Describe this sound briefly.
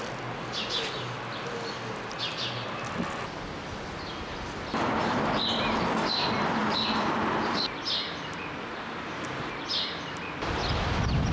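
Outdoor background with small birds chirping, over the soft rubbing and handling noise of hands working raw ground meat, pasta tubes and bacon. The background changes abruptly several times.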